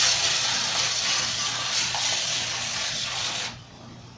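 Aerosol cooking spray hissing steadily as it coats a disposable aluminium foil pan, cutting off abruptly near the end.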